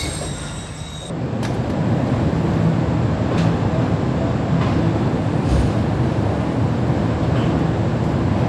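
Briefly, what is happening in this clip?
Passenger train rolling on the rails with a steady rumble and a few scattered clicks from the wheels over rail joints.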